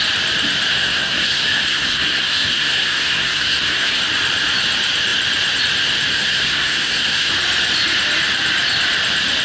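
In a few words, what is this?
insects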